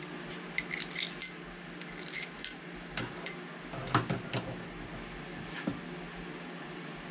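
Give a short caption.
Metal tools and diesel injector parts clinking and tapping as they are picked up and set down at the workbench, while a socket and wrench are fitted to an injector held in a vice to torque its nozzle nut. A steady low hum runs underneath.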